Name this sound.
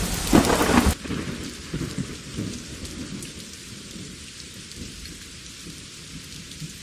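thunderstorm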